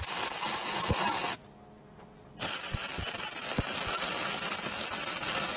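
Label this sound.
power tools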